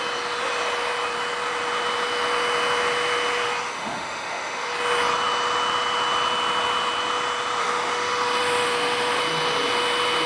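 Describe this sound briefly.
Handheld electric hair dryer running.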